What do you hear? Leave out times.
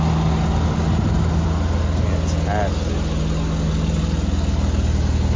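Mercedes-AMG E43's twin-turbo V6 idling steadily, a low even hum that shifts slightly a few times, with faint voices over it.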